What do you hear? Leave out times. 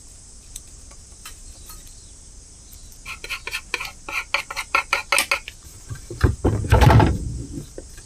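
Hand tools clicking, tapping and scraping against a wooden oar as epoxy glue is forced into a split.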